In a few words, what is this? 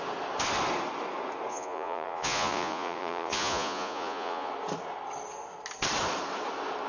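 gunshot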